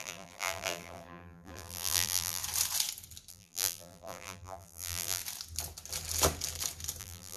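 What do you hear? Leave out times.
A cardboard gift box and its paper inserts handled by hand: irregular scraping, sliding and rustling with a few knocks, over a low steady hum.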